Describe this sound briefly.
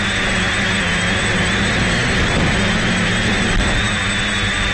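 Electric motors and propellers of a small V-tail quadcopter, picked up by a camera strapped directly to the craft's battery.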